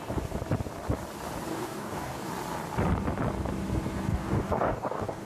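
Speedboat running under way, its engine sound mixed with wind buffeting the microphone; it gets louder about three seconds in.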